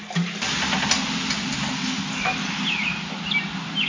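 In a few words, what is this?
bird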